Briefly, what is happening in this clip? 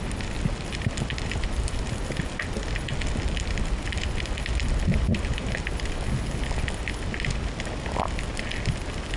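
Underwater reef ambience heard through a camera housing: a constant crackle of sharp clicks from snapping shrimp over a low rumble of water, with a few louder knocks.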